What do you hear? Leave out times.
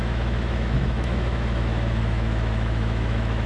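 Diesel engine of a Takeuchi TB250 mini excavator running steadily at low revs.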